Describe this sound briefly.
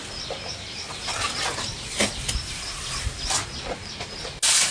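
A hand trowel scraping and smoothing wet cement render over a brick wall.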